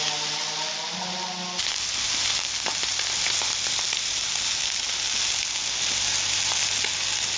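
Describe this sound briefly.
Seasoned gafftopsail catfish fillets sizzling in olive oil on a hot Blackstone flat-top griddle.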